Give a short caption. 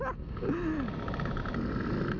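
Two-stroke motorcycle engines running on the move.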